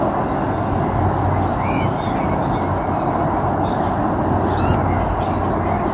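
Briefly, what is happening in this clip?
Wild birds calling in the background: many short, high-pitched chirps and calls.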